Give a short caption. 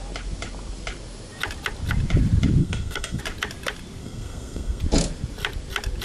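Kitchen knife slicing a cucumber on a wooden cutting board.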